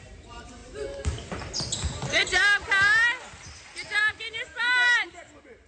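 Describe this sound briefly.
A basketball bouncing on a hardwood gym floor, with short, high-pitched shouts ringing in the hall.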